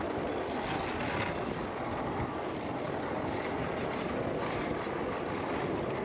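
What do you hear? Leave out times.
Plow truck driving with its front plow blade pushing heavy wet slush: a loud, steady, dense rumble of engine, tyres, blade and snow, with wind on the hood-mounted camera.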